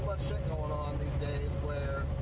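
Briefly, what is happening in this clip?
Semi truck driving at highway speed, heard inside the cab: a steady low engine and road rumble with a steady mid-pitched whine over it, and indistinct voices talking throughout.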